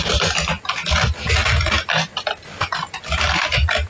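Typing on a computer keyboard: fast runs of key clicks, with a brief pause a little past the middle.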